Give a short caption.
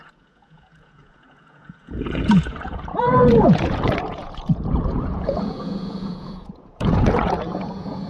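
Scuba diver breathing through a regulator underwater.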